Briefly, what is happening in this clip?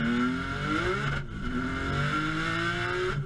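Turbocharged R32 VR6 engine in an Audi S2 coupe under full acceleration.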